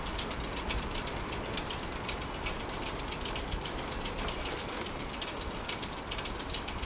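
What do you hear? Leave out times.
Bicycle freewheel ticking rapidly and steadily while the rider coasts, over a low rumble of wind and tyres.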